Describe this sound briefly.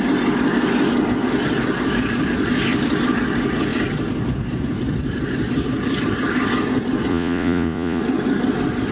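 Chinese diesel locomotive's engine running steadily as it hauls a train of loaded wagons.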